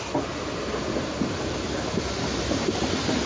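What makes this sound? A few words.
steam locomotive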